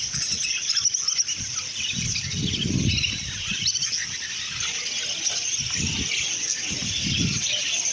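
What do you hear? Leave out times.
A large crowd of budgerigars chattering and chirping together in a dense, continuous twitter, with a few short low rumbles among it.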